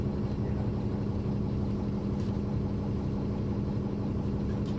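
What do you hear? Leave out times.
Caterpillar C13 ACERT diesel engine of a NABI 40-foot transit bus, heard from inside the rear of the bus, idling steadily at one even pitch. A few short clicks and rattles come through over it.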